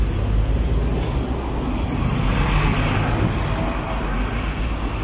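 Street traffic of buses and cars going by, a steady low rumble that swells about two and a half seconds in.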